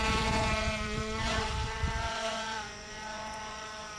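Electric motor and propeller of a FliteTest Sea Otter RC plane at high throttle just after a hand launch: a steady whine that dips a little in pitch twice and fades as the plane flies away. Wind rumbles on the microphone during the first couple of seconds.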